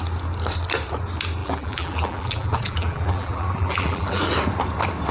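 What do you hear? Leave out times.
A person chewing mouthfuls of rice and fish close on a clip-on microphone, with many wet mouth clicks and smacks. A steady low hum runs underneath.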